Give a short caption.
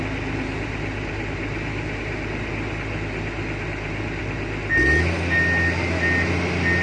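Heavy-equipment diesel engine running steadily.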